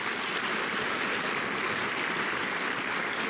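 Seated audience applauding, a steady round of many hands clapping.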